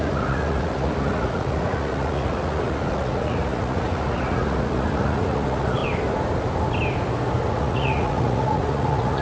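Distant diesel locomotives hauling a freight train, heard as a faint, steady low engine rumble. A bird gives several short, falling calls in the second half.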